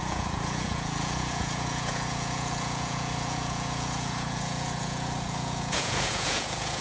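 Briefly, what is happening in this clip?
A pressure washer's small engine runs steadily under the hiss of the high-pressure water jet blasting a juicer's mesh filter basket.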